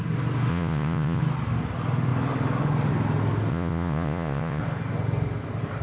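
A motor vehicle engine running steadily as a low hum. It swells about half a second in and eases off near the end.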